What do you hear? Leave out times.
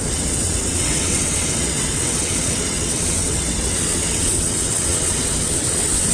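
Airbrush spraying paint: a steady hiss of air and paint that stops and restarts several times as the trigger is let go, most often in the first two-thirds.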